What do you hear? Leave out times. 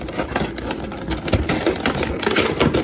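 A metal collector's card tin and its clear plastic insert tray being handled: the lid is pulled off and the tray lifted, giving scattered sharp clicks and taps over light scraping and rustling.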